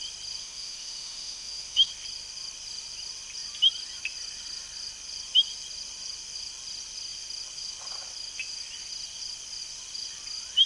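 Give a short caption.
Night chorus of frogs and insects: a steady, pulsing high-pitched trill throughout.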